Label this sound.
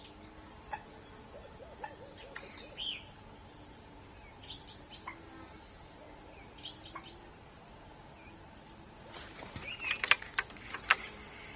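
birds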